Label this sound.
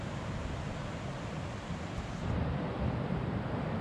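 creek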